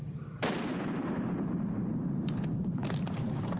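A single shotgun blast fired at a turkey gobbler, with a long echoing tail through the woods. Near the end come quick rustling and crunching clicks as the hunter runs through the dry leaves toward the downed bird.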